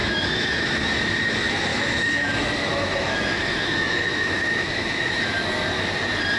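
Heavy machine-tool machinery running steadily: continuous mechanical noise with a high, steady whine.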